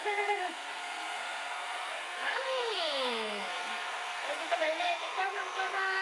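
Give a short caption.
Handheld hair dryer blowing steadily on a wet cat's fur, a constant rush of air with a steady motor whine. Over it, a voice rises and falls in gliding notes several times.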